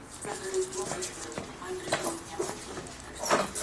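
A woman humming or half-singing a tune to herself in short held notes. Near the end comes a sharper clatter as the front door is opened.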